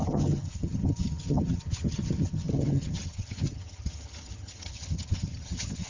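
Girolando heifers' hooves stepping and scuffing through dry pasture grass: irregular knocks and rustles, busier in the first half and thinning out after about three seconds.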